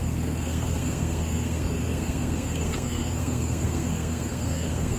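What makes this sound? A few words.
insects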